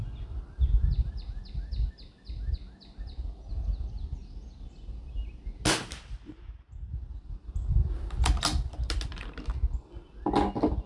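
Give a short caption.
A single sharp crack of a .22 LR rimfire rifle shot from an Anschutz 1761 bolt-action, firing SK Standard Plus ammunition.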